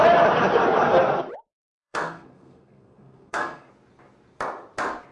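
Loud laughter from a group of men, which stops abruptly about one and a half seconds in. Then four slow, single hand claps, the gaps between them shortening.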